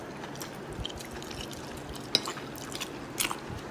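Chewing of a mouthful of soft, cheesy potato bake, with a few small sharp clicks.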